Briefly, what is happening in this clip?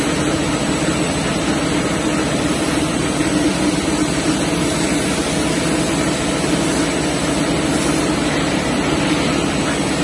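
Sectional garage door panel production line running at its saw cut-off station: a steady mechanical hum and hiss of motors.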